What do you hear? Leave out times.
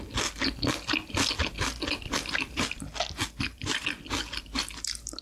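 Close-miked eating of Chapagetti instant black bean noodles.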